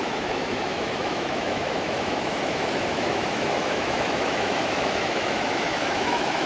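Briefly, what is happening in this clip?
Shallow seawater washing over wet sand at the edge of the surf, a steady rushing hiss of moving water.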